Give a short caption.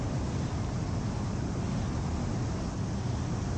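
Loud, steady rush of fast-flowing stream water.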